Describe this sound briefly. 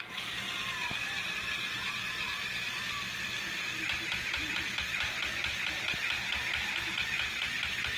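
LEGO Mindstorms EV3 motor whirring as it drives the Technic mechanism that raises a model race car's engine cover.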